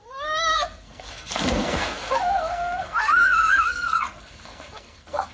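Several short, high-pitched wordless squealing cries that rise and waver, with a splash of water about one and a half seconds in.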